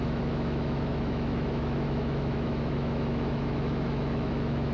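The UL Power engine and propeller of a Van's RV-7 droning steadily at full throttle in a climb, heard inside the cockpit. It is a low, even hum that holds one pitch throughout.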